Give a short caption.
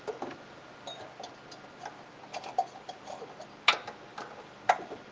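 Light scattered clicks and taps of a new Fram Tough Guard oil filter being screwed on by hand under a car.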